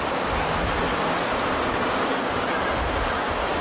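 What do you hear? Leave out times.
Steady outdoor background noise at a railway level crossing.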